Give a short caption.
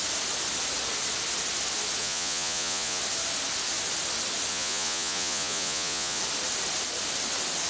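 A tall indoor waterfall, water pouring in sheets down a tiered wall into a pool, giving a steady, even rush of falling water.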